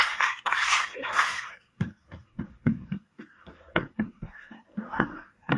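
Hands swishing and rubbing through dry powdered brick dust in a tub for about two seconds, then a quick, irregular run of soft pats and taps as the palms press and slap into the dust.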